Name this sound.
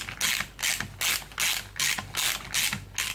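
ratchet wrench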